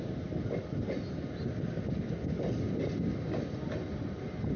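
Mumbai local electric train running along the track, heard from beside the coach: a steady low rumble of wheels on rail with frequent, irregular clicks and knocks as the wheels pass over rail joints.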